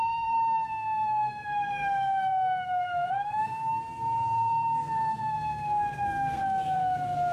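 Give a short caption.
A siren wailing for an earthquake drill: each cycle rises quickly.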